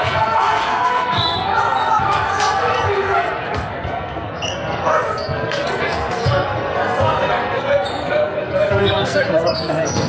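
A basketball being dribbled on a gym's hardwood floor, irregular thuds, under shouting voices from players, coaches and spectators.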